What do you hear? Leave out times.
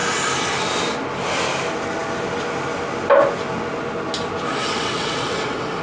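A person's heavy breaths out, three of them, with a burning mouth after very hot chili sauce.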